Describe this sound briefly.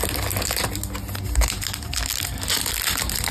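The foil wrapper of a Topps baseball card pack crinkles and crackles as it is torn open by hand.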